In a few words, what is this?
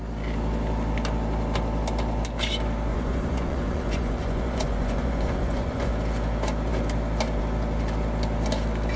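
machine hum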